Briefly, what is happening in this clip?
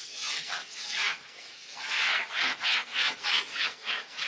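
A cloth rubbed back and forth against a painted wall, scrubbing off scuff marks.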